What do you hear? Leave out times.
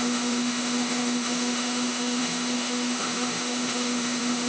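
Waldown tool post grinder running at speed, its small wheel grinding inside the bore of a collet chuck turning in the lathe on a dry trial pass: a steady hum with a high hiss, unchanging throughout.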